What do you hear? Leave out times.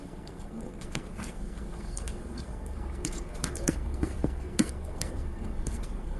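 Two people eating egg chow mein with forks: chewing and slurping of noodles, with sharp clicks and scrapes of forks on the plates.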